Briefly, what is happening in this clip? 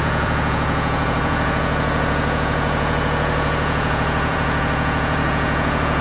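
Genie articulating boom lift's power unit running with a steady low hum as the boom slowly raises its load.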